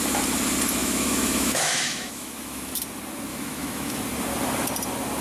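A steady mechanical hum of machinery running, broken about two seconds in by a brief loud hiss, then going on more quietly with a couple of faint clicks.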